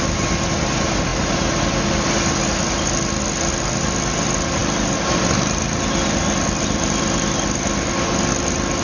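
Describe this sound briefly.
Small engines of two Argo amphibious ATVs running steadily as the machines wade slowly through shallow muddy water.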